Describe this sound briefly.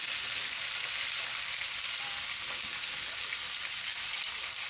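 Fish fillets frying in oil in a nonstick skillet.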